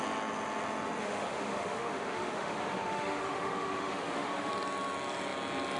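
Engines of several radio-controlled WW1-style model airplanes in flight, overlapping in a steady drone whose pitch drifts slowly as the planes manoeuvre.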